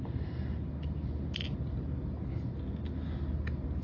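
Steady low room hum with a few faint clicks of small airbrush parts being handled and fitted back into their holder; one sharper click about a second in.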